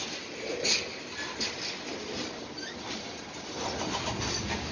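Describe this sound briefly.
Freight train rolling past at close range, its wheels clicking over the rail joints. Lumber-laden flatcars pass first.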